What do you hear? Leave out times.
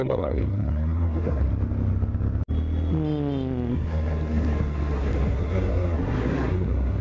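Motorcycle engine running under way in city traffic, mixed with wind noise on the helmet-side microphone.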